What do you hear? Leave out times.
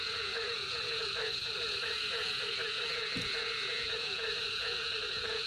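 Night chorus of frogs and insects at a pond.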